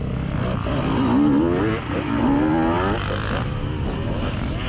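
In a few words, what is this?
dirt bike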